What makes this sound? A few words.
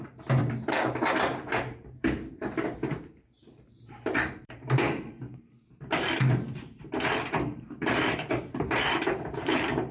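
ratchet wrench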